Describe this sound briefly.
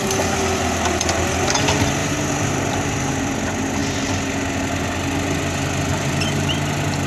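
Ponsse Wisent forwarder's diesel engine running steadily as the loaded machine drives on its bogie tracks.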